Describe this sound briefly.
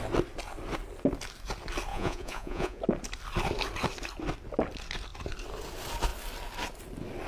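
Close-up crunching of mouthfuls of granular pink-dyed ice being bitten and chewed, many sharp, irregular crunches in quick succession.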